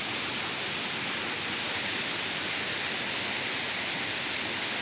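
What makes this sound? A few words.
waterfall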